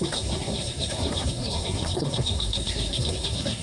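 Newly hatched chicks peeping, a rapid run of short high chirps, several a second, with a few soft knocks from hands and dishes.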